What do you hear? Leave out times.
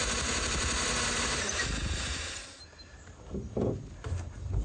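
Power drill driving screws into wooden framing.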